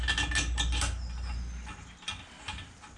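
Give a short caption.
Steel head bolts clinking and clicking against the tractor's cylinder head as they are fitted by hand.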